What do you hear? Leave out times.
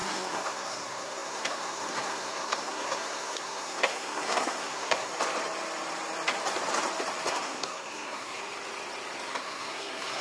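Truck-mounted ladder lift running: engine and hydraulic winch whine as the platform travels along the boom.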